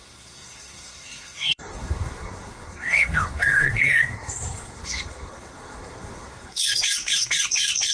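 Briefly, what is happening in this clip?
A series of bird calls.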